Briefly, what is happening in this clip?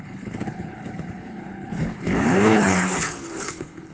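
Trial motorcycle engine running at low revs.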